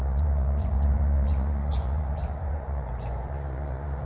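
Steady low hum, with faint short chirps scattered through it.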